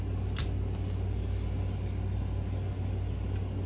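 Steady low hum in the background, with one sharp click a little over half a second in and a fainter click near the end, from small metal parts and tools being handled as a nitro engine's clutch is fitted.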